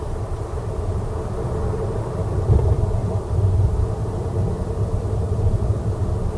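Steady low rumble of a car travelling at motorway speed: tyre and road noise mixed with engine drone, growing a little louder a few seconds in.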